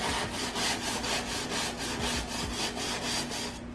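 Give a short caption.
Scrub brush scrubbing back and forth across the painted wooden slats of a slatted table in rapid strokes, with a few short pauses, cleaning the dirt from between the slats.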